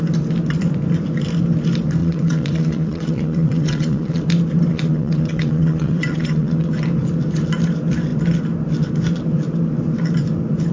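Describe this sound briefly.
Small clicks, ticks and clinks of a GEPRC CineLog35 drone's frame, prop guards and tiny screws being handled and fitted by hand during a frame and prop-guard repair.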